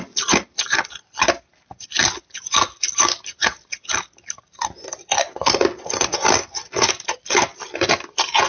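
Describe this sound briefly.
Chewing and crunching of thin, brittle sheets of frozen matcha ice: quick, irregular crackles throughout.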